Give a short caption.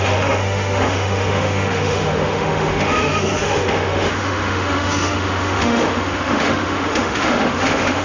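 Heavy diesel construction machinery running, a steady low engine drone with irregular clanks and knocks.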